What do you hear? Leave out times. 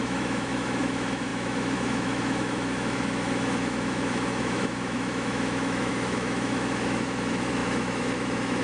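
Yanmar 3TNV84 three-cylinder diesel engine of a John Deere 3225C mower running.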